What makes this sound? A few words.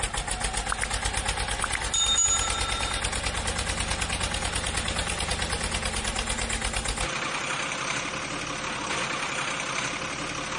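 engine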